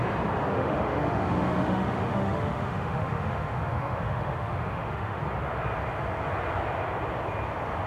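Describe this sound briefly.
Jet airliner's engines.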